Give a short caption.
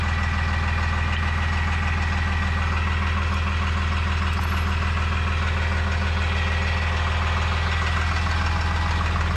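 Deutz-Fahr 55F Keyline tractor's diesel engine running steadily.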